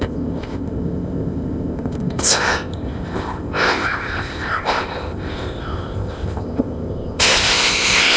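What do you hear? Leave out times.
A man breathing hard.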